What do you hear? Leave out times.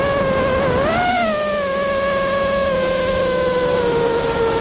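FPV racing quadcopter's brushless motors and propellers whining as it flies, the pitch rising and falling with the throttle, over a rush of wind noise.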